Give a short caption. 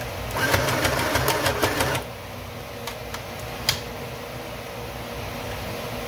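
Electric sewing machine edge-stitching bias binding onto fabric: a steady low motor hum.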